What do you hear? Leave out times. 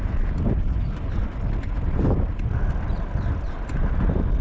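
Wind buffeting the microphone while riding a bicycle.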